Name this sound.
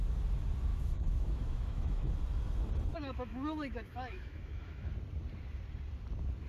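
wind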